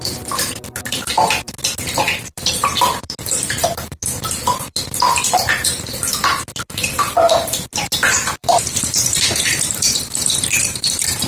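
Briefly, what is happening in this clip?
A thin stream of water pouring onto the spinning plastic blades of a small homemade waterwheel and splashing into a basin of water, with many small splashes and drips.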